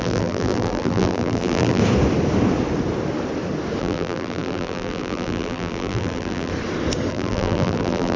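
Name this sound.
ocean waves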